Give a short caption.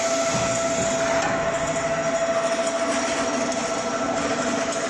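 Air-filter mesh welding machine running as its roller welding head travels along the wire-mesh seam: a steady low hum under a noisy mechanical whir, starting abruptly.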